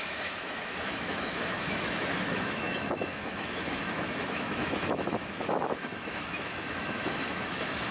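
Freight train cars rolling past on the rails: a steady rumble with sharp clicks from the wheels, the loudest coming about three and five and a half seconds in.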